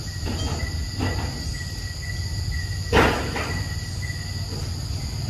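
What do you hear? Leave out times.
Outdoor ambience.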